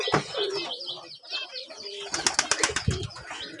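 A pigeon flapping its wings in a short flurry of quick wingbeats a little past the middle, among faint chirps and coos from the birds.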